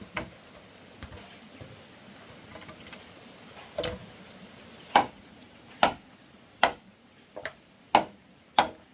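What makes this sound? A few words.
chopping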